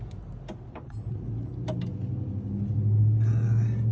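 A few light clicks from hand tools at a car jack, then the low steady engine hum of a nearby motor vehicle that grows louder through the second half, with a brief hissing rush near the end.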